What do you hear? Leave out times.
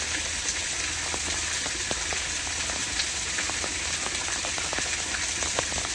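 Steady rain, a dense patter of many small drop hits.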